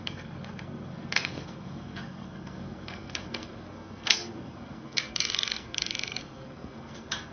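A toucan's bill tapping and knocking against a metal equipment case: scattered sharp clicks, one louder knock about four seconds in, then two short rapid rattles a second or so later.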